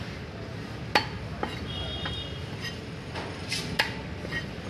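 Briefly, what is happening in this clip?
Heavy cleaver chopping pieces of catfish on a wooden log chopping block.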